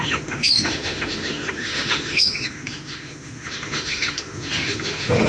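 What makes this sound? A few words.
budgerigar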